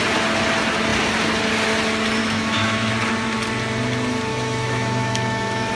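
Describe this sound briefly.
Fully automatic horizontal hydraulic cardboard baler running, a steady machine drone with several steady tones that shift in pitch, and scattered clicks.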